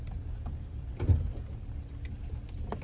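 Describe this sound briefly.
A vehicle driving slowly along a rough gravel farm track, heard from inside the cab.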